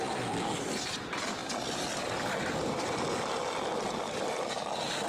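Skateboard wheels rolling over sidewalk paving slabs close to the microphone: a steady, loud rumble, with a few clicks about half a second in as the wheels cross slab joints.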